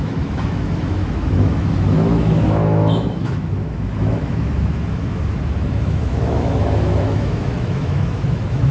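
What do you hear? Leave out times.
Motor engines running steadily in a low rumble.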